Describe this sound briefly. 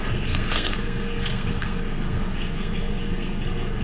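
Insects trilling steadily at a high pitch in the waterside vegetation.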